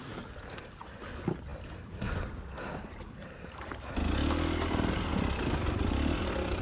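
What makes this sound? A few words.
motorcycle engine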